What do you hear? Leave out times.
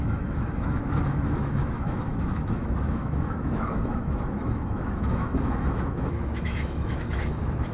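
Freight train running, heard from aboard the train: a steady rumble.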